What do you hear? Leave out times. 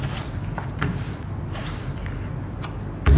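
Playing cards being dealt from a clear acrylic card shoe and flipped onto a felt table: a few light card clicks and slides.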